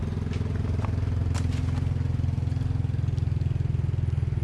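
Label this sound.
motor vehicle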